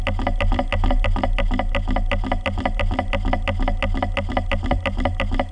Al Quoz - Dubai - United Arab Emirates - Clicking Gas Meter
Clicking gas meter on the pavement recorded with a Cold Gold contact microphone.
"Tracing The Chora" was a sound walk around the industrial zone of mid-Dubai.
Tracing The Chora
16 January 2016